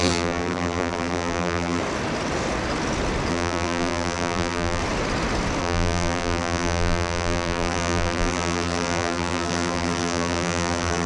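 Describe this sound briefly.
Steady rush of a fast-flowing trout stream.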